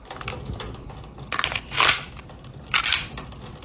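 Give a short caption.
KSC USP airsoft gas blowback pistol with a steel slide being worked by hand: the slide racked back and let go, making a series of sharp metallic clacks, several in quick pairs, as the faulty slide stop is tried.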